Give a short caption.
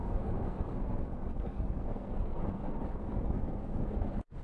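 Motorcycle riding at road speed on a wet highway: a steady engine drone mixed with wind and tyre noise.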